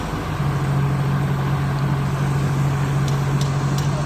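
Heavy machinery engine running steadily with an even low hum. A few light clicks sound over it, and there is a short hiss at the very end.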